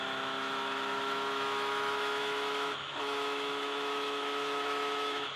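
Volkswagen race car's engine heard onboard, holding steady high revs under load, with a short break in the note about two and a half seconds in that resumes at the same pitch, and a dip near the end.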